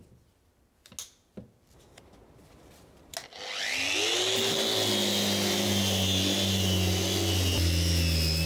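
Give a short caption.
A few light clicks and knocks of handling.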